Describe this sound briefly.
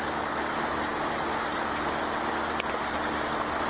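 Vehicle engine running steadily as it drives through water, with the constant rush and splash of water thrown up against the body.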